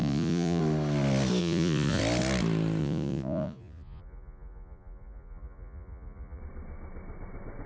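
Pit bike's small single-cylinder engine running at high revs, dipping and climbing again about two seconds in, then dropping to a quieter, low, pulsing idle about four seconds in.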